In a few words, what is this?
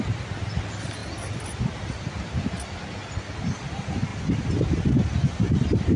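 wind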